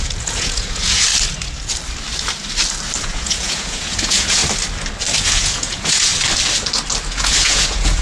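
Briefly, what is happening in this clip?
Footsteps crunching over dry leaves, twigs and rubble on a derelict floor, in irregular crackling steps.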